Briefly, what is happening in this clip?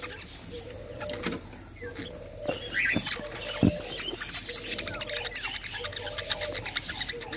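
Caged parakeets chirping and squawking, with many short high chirps throughout.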